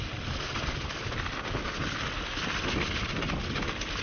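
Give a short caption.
Riding noise from a Propain Ekano e-mountain bike on a trail: heavy wind buffeting on the camera microphone, mixed with rumble and rattle from the bike over the ground.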